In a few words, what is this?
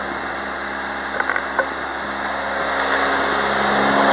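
car engine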